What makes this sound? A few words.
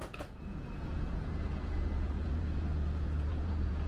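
traffic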